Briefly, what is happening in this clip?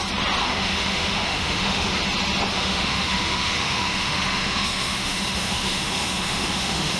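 Band saw running steadily while a thick wood slab is pushed through its blade and sawn.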